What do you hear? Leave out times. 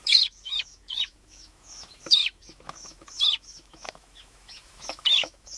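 Small bird chirping in short, high calls.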